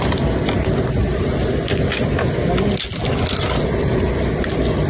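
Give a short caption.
Small wood campfire of twigs and dry leaves crackling.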